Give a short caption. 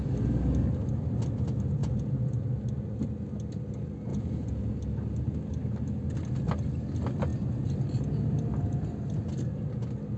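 Car driving on the road: a steady low rumble of engine and tyres.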